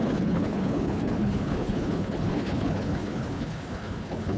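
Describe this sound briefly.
Automatic gantry car wash working over a kei van, heard from inside the cabin: a loud, steady rush of spraying water and scrubbing over the body, with the machine's motors humming underneath.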